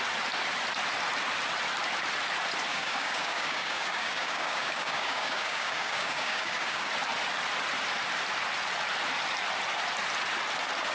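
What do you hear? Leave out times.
Steady rain falling in a forest: an even hiss with a few louder single drips standing out.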